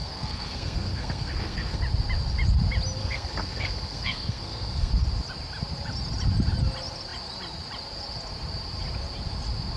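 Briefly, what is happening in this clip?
Birds calling repeatedly in short, high notes over a steady high-pitched insect drone, with irregular low rumbles.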